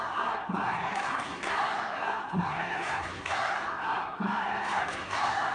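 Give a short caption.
A yosakoi dance team chanting and shouting in unison.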